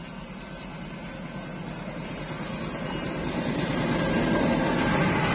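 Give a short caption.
A passenger train of red-and-grey LHB coaches passing close by on the adjacent track, heard from the doorway of another moving train.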